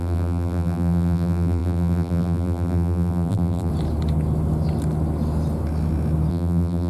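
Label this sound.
engine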